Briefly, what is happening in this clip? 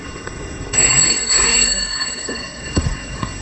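Rotary-dial telephone ringing.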